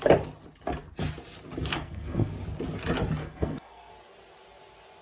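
Irregular knocks, clicks and rustling of small objects being handled and picked up, as makeup things are gathered to move elsewhere. It stops suddenly about three seconds in, leaving a faint steady room hiss.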